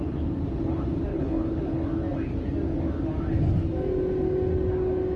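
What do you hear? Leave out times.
Steady rumble and hum of a Metrolink passenger train running, heard from inside the coach.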